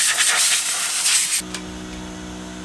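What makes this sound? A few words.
air blow gun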